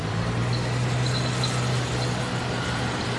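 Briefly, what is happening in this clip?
A motor vehicle's engine running with a steady low hum, over general street noise.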